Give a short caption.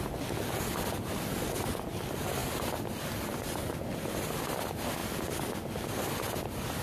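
Water rushing along the hull of a Hobie Revolution 16 pedal kayak moving fast.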